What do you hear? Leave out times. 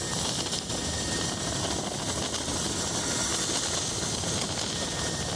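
Helicopter rotor and engine noise heard from on board, loud and steady throughout, with a thin high whine held at one pitch.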